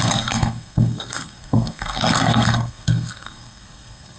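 Metal spoon scraping and clicking against a glass mixing bowl in irregular bursts, stirring flour into a wet batter of wine, oil and sugar; the stirring stops about three seconds in.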